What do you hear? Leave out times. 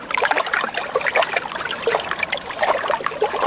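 Water trickling and splashing lightly, with many small irregular splashes.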